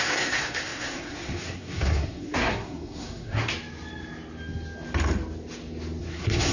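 Scattered knocks and clunks of a large glass sheet being handled and shifted on a metal work table, about six of them with the loudest near the end, over a low steady hum.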